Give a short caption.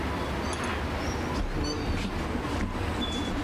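Loud, steady rumbling noise.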